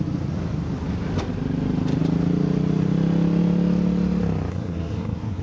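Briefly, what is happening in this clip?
Bajaj auto-rickshaw engine running, heard from inside the open cab in slow traffic.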